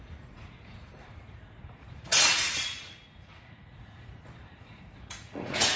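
Steel sword blades clashing during sparring: one sharp ringing clash about two seconds in, and a second, longer clash near the end.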